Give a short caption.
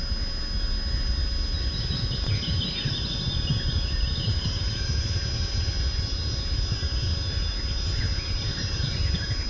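Birds chirping and singing over a steady low rumble and a thin, steady high whine.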